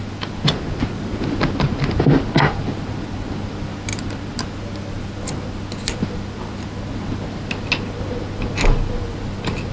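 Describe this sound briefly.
Light metallic clicks and taps of keys and a keyring handled against a brass puzzle padlock as keys are fitted into its keyway.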